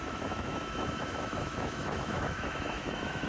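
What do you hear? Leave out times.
A boat's motor running steadily under way, with wind rumbling on the microphone.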